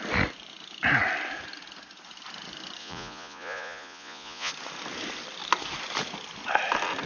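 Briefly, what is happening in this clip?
Mountain bike ridden on a forest trail.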